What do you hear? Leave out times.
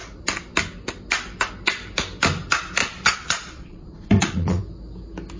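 Pliers clicking against the metal wire pin of a plastic mouse trap.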